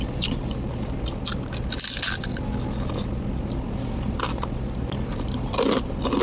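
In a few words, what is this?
chewing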